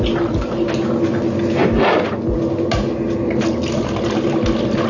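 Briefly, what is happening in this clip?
Red punch poured from a glass jug into plastic party cups, liquid running and splashing as the cups fill, with a couple of louder knocks from the jug and cups.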